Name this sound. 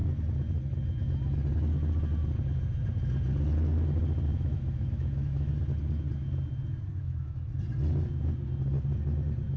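car engine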